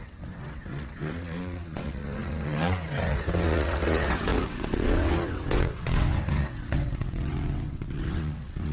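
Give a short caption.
Trials motorcycle engine running at a low idle.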